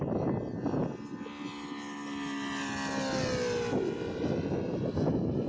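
Saito FA-60R3 three-cylinder four-stroke radial glow engine on a radio-controlled Seagull Bearcat model plane flying past. Its note comes in about half a second in, falls in pitch as the plane passes, and gives way about three and a half seconds in to a rough, noisy rumble like that heard before it.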